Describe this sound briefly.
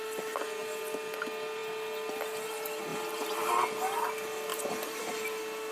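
Metal spoon scraping inside an avocado's skin as the flesh is scooped out.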